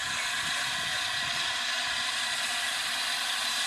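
LNER A3 Pacific steam locomotive 60103 Flying Scotsman drifting slowly toward the platform, giving a steady hissing noise with a low rumble underneath and no distinct exhaust beats.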